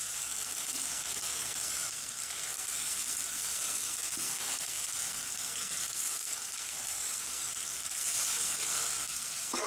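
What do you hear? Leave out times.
Milk-and-rice pudding mixture sizzling steadily in a hot aluminium baklava tray, with a metal spatula now and then scraping and tapping as it spreads the mixture. The bottom layer is being scorched to make kazandibi.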